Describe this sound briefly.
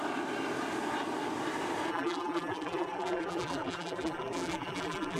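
Twin-engine F/A-18 fighter jet flying past with a loud, continuous jet roar.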